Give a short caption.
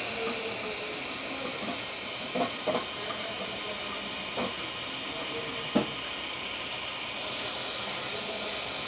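Hot-air gun blowing steadily: a constant hiss with a faint high whine. A few light clicks and taps from handling come through it.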